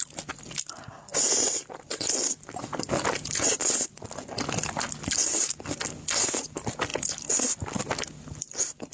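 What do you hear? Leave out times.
Close-miked eating of black noodles: slurping and chewing, with many quick wet smacks and clicks of the mouth.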